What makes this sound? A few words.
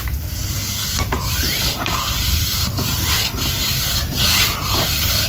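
handling noise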